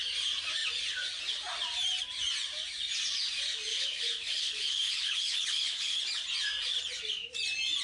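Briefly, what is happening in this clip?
Common myna calling nonstop in a long run of harsh, rapid squawking chatter.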